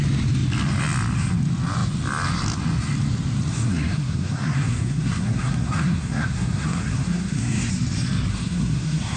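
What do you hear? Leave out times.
Several motocross bikes running hard on a dirt track, their engines passing close and fading into the distance as they ride through a curve.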